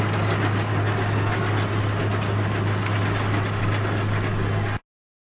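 Tractor engine running steadily under load as it pulls a tillage implement through the soil, a constant low drone that cuts off abruptly about five seconds in.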